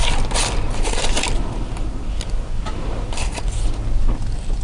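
Paper and fabric craft materials being handled on a tabletop: a string of short rustles, scrapes and taps at irregular intervals.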